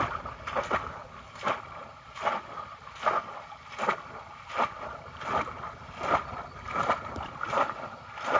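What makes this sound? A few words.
splashing water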